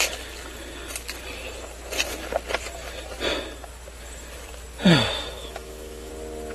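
Short sniffs and breaths from a tired airsoft player, with brush and twigs rustling now and then. About four and a half seconds in comes a louder breath or sigh that drops in pitch, and a faint steady hum sets in after it.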